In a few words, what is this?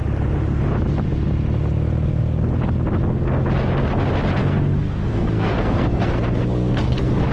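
motorcycle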